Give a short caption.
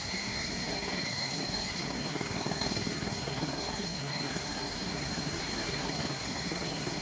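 Air-medical helicopter hovering low: a steady high turbine whine over the continuous noise of its rotor.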